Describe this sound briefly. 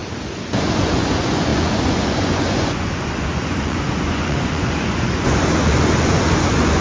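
Large waterfall pouring into the river below, a steady rush of falling water.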